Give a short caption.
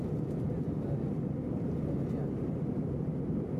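Steady cabin noise of an Airbus A320 in flight: a low, even drone of engines and airflow heard from a window seat, with no change in level.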